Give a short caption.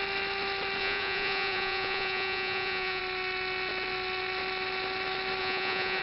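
The motor and propeller of a radio-controlled flying wing, heard through its onboard camera: a steady droning whine in flight. The pitch settles lower in a few small steps.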